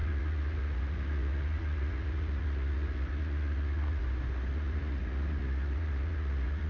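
Cessna 152's four-cylinder Lycoming O-235 engine and propeller droning steadily under power on short final, heard inside the small cabin with a steady rush of hiss over it.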